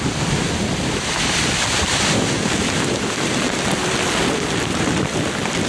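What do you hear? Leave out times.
Dense rushing roar of a mine blast's dust cloud and flying dirt sweeping over the microphone just after the detonation, buffeting it like strong wind, with scattered crackles of falling debris.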